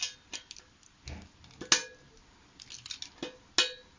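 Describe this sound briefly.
Hand screwdriver driving a screw into the painted metal tube frame of a garden trolley: irregular sharp metallic clicks and clinks of the bit, screw and tubes knocking together.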